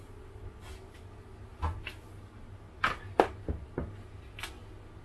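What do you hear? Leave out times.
A plastic rice paddle tapping and scraping against a plastic bowl while turning glutinous rice: a string of irregular light clicks and knocks.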